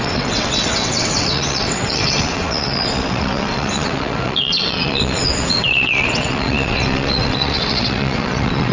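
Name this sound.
birds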